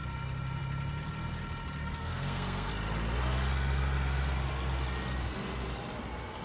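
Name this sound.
vehicle engine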